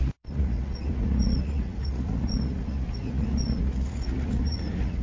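Car driving in fourth gear on a muddy dirt road: a steady low rumble of engine and tyres, with short high squeaks about once a second. The sound cuts out completely for a moment just after the start.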